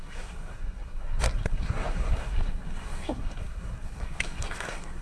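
Wind rumbling on the microphone beside a river while a hooked fish is played near the bank, with a few sharp clicks and splashy bursts.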